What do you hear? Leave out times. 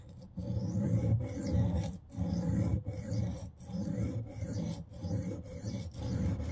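Steel knife blade stroked back and forth on the coarse, 120-grit side of a cheap bench sharpening stone.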